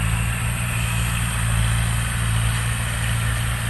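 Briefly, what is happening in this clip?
A motor running steadily with a low hum, under a thin, constant high-pitched hiss.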